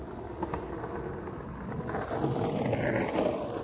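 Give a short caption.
A vehicle passing by.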